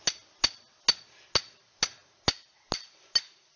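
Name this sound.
hammer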